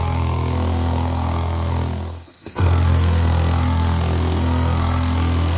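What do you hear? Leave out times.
ATV sprayer pump running with a steady drone while the spray wand hisses out a fine mist of algaecide.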